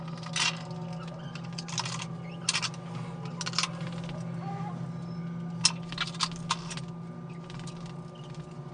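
Scattered sharp clicks and knocks of tools and parts being handled on a motorcycle's fairing, over a steady low hum.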